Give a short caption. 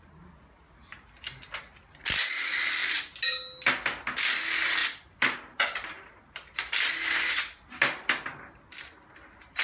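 A socket tool undoing bolts in short bursts.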